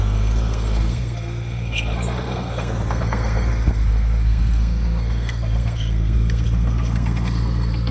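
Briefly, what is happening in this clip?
Heavy diesel engine of earthmoving machinery running steadily with a low drone, its load rising and falling a little.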